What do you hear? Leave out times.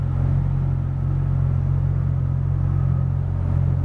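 Toyota Soarer's 1JZ-GTE 2.5-litre twin-turbo inline-six idling steadily, a smooth low hum.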